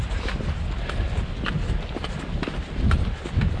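Wind buffeting the microphone in a low, steady rumble, with the faint, regular footsteps of walkers on a tarmac road.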